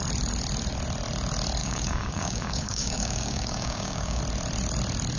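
Small DC motor of a homemade magnetic stirrer running steadily at full speed, about 2400 RPM, with a faint high-pitched whir and a low hum.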